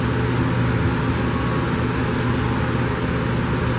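Steady low mechanical hum with an even hiss.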